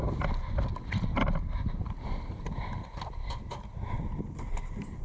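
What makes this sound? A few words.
footsteps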